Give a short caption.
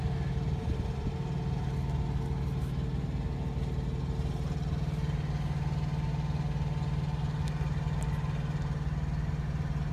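An engine idling steadily with a low, even hum.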